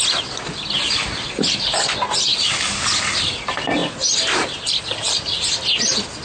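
Small birds chirping and twittering again and again, with a couple of short knocks.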